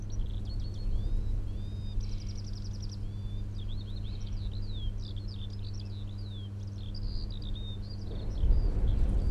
Utena, Lithuania, electric substatiom
small electric substation in the meadow. the first part of the recording - the ambience around, the second part - a close-up examination of electric field with coil pick-ups.
30 May, 15:20